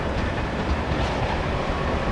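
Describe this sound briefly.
JR Hokkaido 733 series electric multiple unit, six cars, running past at low speed. Its wheels click over rail joints and points.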